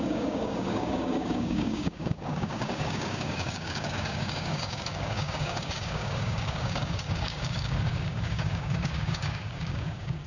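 Snowplow truck running along a snowy road: a steady engine drone under loud rough scraping and rattling noise, fading near the end as it moves off.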